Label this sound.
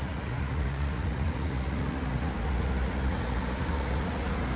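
road traffic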